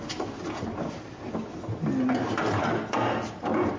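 A wiring harness and a door regulator panel being handled inside a VW Beetle's front door. Scattered clicks, knocks and rubbing sounds come as the harness and cable are pushed through and the panel shifts, busiest in the second half, with one short squeak a little after two seconds in.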